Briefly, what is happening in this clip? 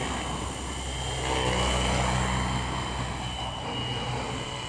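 Belt-drive Funcopter electric RC helicopter in flight.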